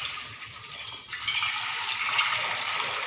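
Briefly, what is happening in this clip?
Tap water running into a stainless steel kitchen sink as a steel bowl is rinsed under it.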